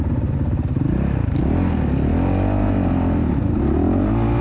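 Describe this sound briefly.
Off-road motorcycle engine running under load.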